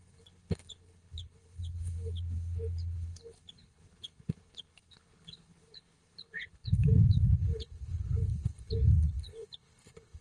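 A run of short, high, thin chirps, two or three a second, from small songbirds at a nest with chicks. From about six and a half to nine and a half seconds in, a series of loud, deep thumps, the loudest sound.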